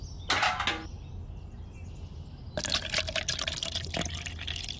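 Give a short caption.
Small electric motor of a miniature homemade concrete mixer running with a steady low hum as its drum turns.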